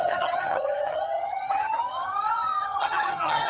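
Loud siren-like wailing: a high tone held steady, then a second wail that rises slowly in pitch for nearly two seconds before falling away.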